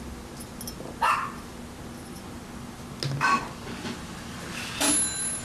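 A dog yelping briefly twice, about a second in and again nearly three and a half seconds in, the second louder. About four and a half seconds in comes a sharp sound followed by a thin ringing that fades slowly.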